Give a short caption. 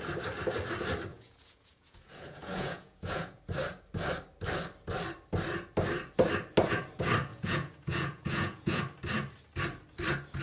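Brass wire brush scrubbing rust off the steel frame of an antique Bulldog revolver in a vise.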